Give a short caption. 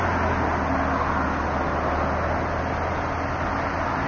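A motor running under a steady rush of noise.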